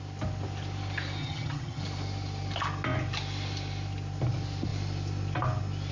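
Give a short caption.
Irregular light knocks and clinks of a collapsible colander and stainless steel bowl being handled at a kitchen sink while sorting raspberries, over a steady low hum.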